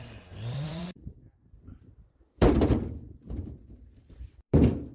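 Rounds of birch firewood dropped into a metal trailer bed, landing with heavy thuds: one about two and a half seconds in, then two close together near the end, with smaller knocks between. A wavering hum stops abruptly about a second in.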